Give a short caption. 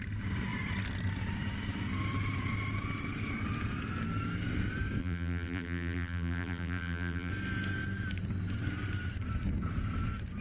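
Racing ride-on lawn mower's engine running hard, picked up close by a camera mounted on the mower, its pitch rising and falling with the throttle.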